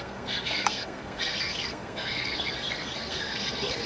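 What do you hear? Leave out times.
Many birds chirping and chattering together in a dense chorus that comes in stretches with short gaps.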